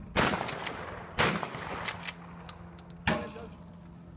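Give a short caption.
Shotgun shots, one of them a 20 gauge, on a skeet range.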